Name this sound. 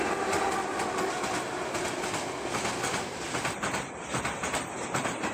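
freight train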